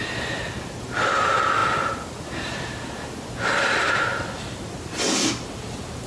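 A woman's faint breathing as she holds a plank: about four separate breaths, with a short sharp one about five seconds in that is the loudest.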